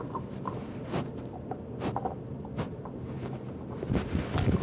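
Close rustling with scattered soft clicks, then a burst of louder bumps and crackling about four seconds in. This is fur and fabric rubbing right against the microphone as a cat moves up close to it.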